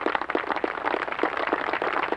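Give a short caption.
Audience applauding.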